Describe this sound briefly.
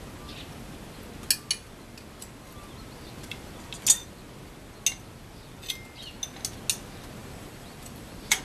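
Flat steel spanner clinking against the axle nut and cone of a bicycle rear hub as it is fitted and worked on, while the hub bearing is adjusted to take out play. There are about ten sharp metallic clicks at irregular intervals.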